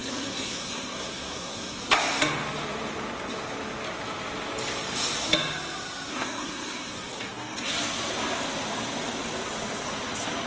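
Pressure gravity bottle filler running, with a steady hiss of liquid flowing through the nozzles into glass bottles. Two sharp clanks, a few seconds apart, come as the glass bottles are indexed along the conveyor.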